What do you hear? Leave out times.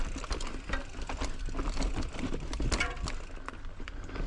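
Mountain bike being ridden over a rough trail: tyres running on the dirt, with the bike rattling and clicking over bumps and a steady rumble of wind on the microphone.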